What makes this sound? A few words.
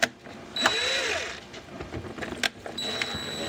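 impact driver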